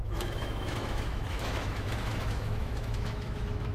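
A panelled sectional garage door rolling open. It starts suddenly into a steady mechanical rumble with a low hum and rattling clicks, and a faint steady tone joins near the end.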